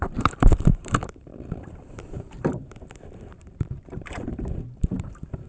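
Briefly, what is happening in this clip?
Irregular knocks, scrapes and clatters of things being handled on a small wooden boat's deck.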